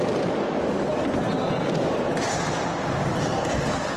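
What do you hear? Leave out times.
Skateboard wheels rolling and carving on a concrete bowl, a steady rumble echoing around an indoor hall, with a few light clicks from the board.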